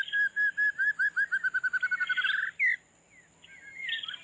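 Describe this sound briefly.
Several birds singing and chirping at once.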